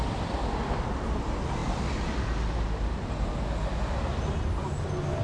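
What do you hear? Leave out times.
City street traffic: cars and other vehicles running and passing with a steady low rumble.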